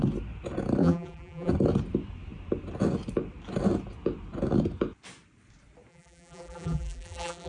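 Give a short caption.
Carving blade cutting into a hard block of Japanese zelkova (keyaki) wood by hand.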